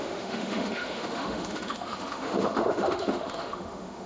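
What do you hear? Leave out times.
Western-style toilet flushing.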